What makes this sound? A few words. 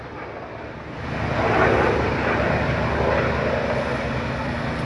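helicopter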